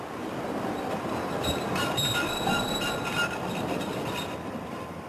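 A train passing close by: its rumble swells to a peak in the middle and fades toward the end, with a high wheel squeal from about two seconds in that lasts a second and a half.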